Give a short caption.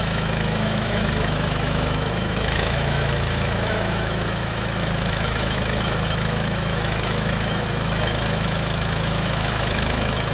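Gasoline engine of a Harbor Freight Central Machinery bandsaw mill running steadily.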